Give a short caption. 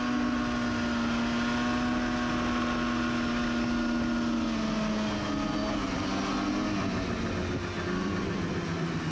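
Polaris Pro RMK 800 snowmobile's two-stroke twin engine running under way.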